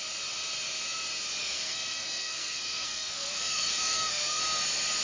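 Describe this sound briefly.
Stanley hydraulic chainsaw cutting into a concrete slab, water fed onto the chain.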